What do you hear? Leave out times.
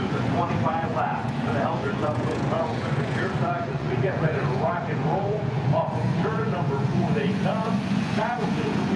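A field of pure stock race cars circling the short track at pace speed, their engines making a steady low drone.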